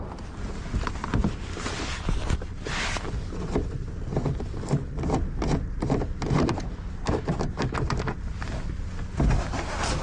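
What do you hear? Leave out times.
Irregular clicks, taps and knocks of a screwdriver and plastic trim being worked at a car's door panel.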